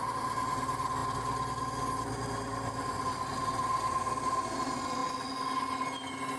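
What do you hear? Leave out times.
Benchtop bandsaw running steadily as its blade cuts through a block of balsa wood along a traced profile.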